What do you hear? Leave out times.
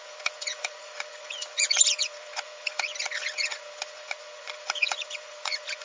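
Plastic keycaps being pressed back onto a computer keyboard: a run of small irregular clicks and snaps. A few short, high chirps from an African grey parrot come in between.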